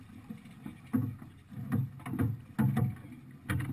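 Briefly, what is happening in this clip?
Wind rumbling on a GoPro Hero2's microphone aboard a sailing yacht under way, with water noise along the hull.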